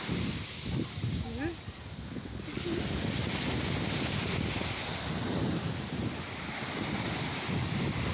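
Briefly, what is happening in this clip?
Small sea waves breaking and washing up the sand at the shoreline.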